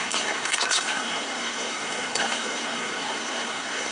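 Flat ribbon cable being torn apart lengthwise by hand, a strip of conductors peeled off along its seams: a few short tearing rasps in the first second, the loudest near its end, and a fainter one about midway, over a steady low hum.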